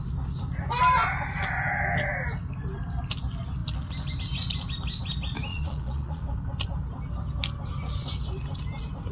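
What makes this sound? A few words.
rooster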